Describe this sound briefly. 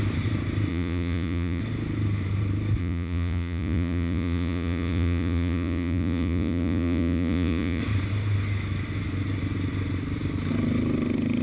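Yamaha Raptor 700 quad's single-cylinder four-stroke engine running under load on a rough track, the throttle opening and closing in surges.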